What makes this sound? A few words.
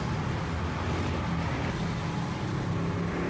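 traffic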